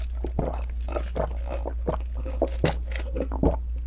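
Close-miked drinking: quiet gulps and swallows with scattered small clicks, over a faint steady low hum.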